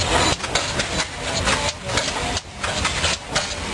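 Antique stationary flywheel gas engines running, with a regular beat about every two-thirds of a second.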